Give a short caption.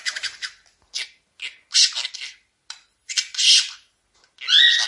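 Budgerigar chattering close to the microphone.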